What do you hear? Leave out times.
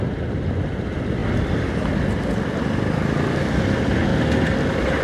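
Motorcycle riding along at a steady speed: the engine running under a steady rush of wind on the microphone.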